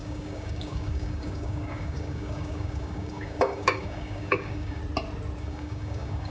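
A metal ladle scooping chickpea curry out of a metal pot and onto a plate, with the wet slosh of the curry and four sharp clinks of the ladle a little past the middle, over a steady low hum.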